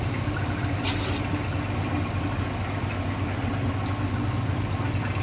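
Thick curry gravy of raw banana and potato simmering and bubbling in a pan on a gas stove, under a steady low hum, with a brief soft hiss about half a second in.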